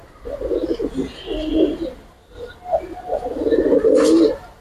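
Domestic pigeons cooing: several low, warbling coos with short pauses between them.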